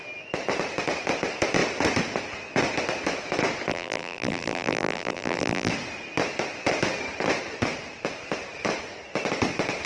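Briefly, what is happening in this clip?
A dense fireworks barrage of Kerala temple-festival fireworks (vedikettu).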